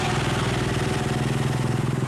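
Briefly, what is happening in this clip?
Road traffic passing close: a heavy truck's diesel engine running steadily, with a minibus and a motorcycle going by.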